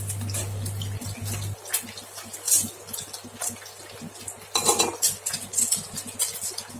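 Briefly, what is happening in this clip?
Batter-dipped slices of sticky rice cake frying in oil in a wok: a steady hissing sizzle, with repeated clicks and clinks of metal tongs against the pan and plate.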